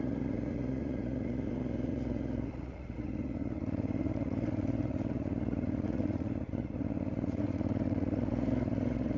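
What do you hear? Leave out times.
KTM 950 Adventure's V-twin engine running under steady throttle.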